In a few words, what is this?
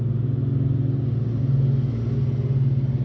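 road noise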